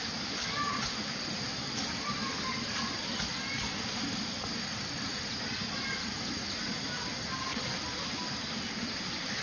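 Steady high-pitched drone of insects, crickets or cicadas, in the undergrowth, with several sharp snaps and crackles of leaves and stems being parted and pulled by hand, most of them in the first half.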